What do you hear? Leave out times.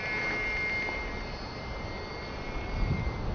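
Electric motor and propeller of a small RC airplane in flight.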